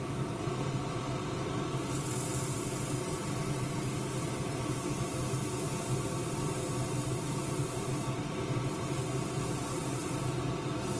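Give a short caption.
Wood lathe running steadily with a motor hum while 180-grit abrasive is held against the spinning Manchurian pear bowl.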